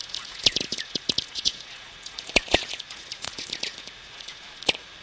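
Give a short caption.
VLF natural radio picked up by a magnetic-loop (B-field) receiver.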